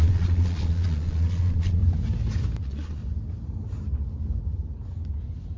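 A car driving, heard from inside the cabin: a steady low road and tyre rumble. It is heaviest for about the first three seconds, then eases somewhat.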